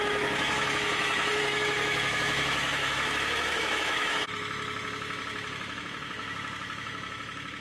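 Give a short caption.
Gehl skid steer engine running close by with a steady whine.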